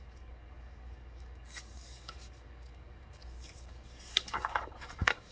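Pages of a hardcover picture book being handled and turned: a few short paper rustles and clicks about four seconds in, over a faint low hum.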